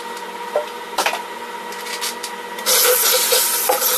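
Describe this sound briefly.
Steam cleaner jetting steam into an ice machine's bin to sanitise it: a loud, steady hiss.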